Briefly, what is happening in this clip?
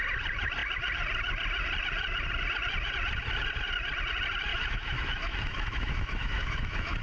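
Traxxas Rustler RC car's electric motor and drivetrain whining.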